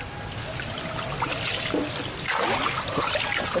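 Wet fish being scooped out of a net with plastic bowls: water trickling and dripping, with a short, louder splash about two and a half seconds in.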